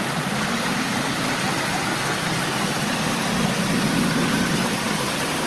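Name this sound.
ambient noise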